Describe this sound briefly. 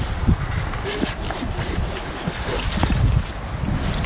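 Young pigs eating ground corn-and-soybean hog feed from a metal pan.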